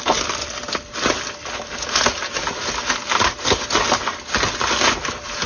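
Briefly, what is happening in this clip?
A small package being opened by hand: irregular crinkling and tearing of its wrapping, with many small clicks and a few sharper snaps.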